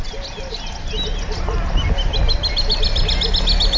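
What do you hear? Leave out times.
Wild birds calling.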